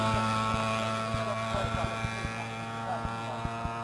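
A steady electrical buzz with many overtones, over faint distant voices and a scatter of irregular soft knocks from footsteps on the road.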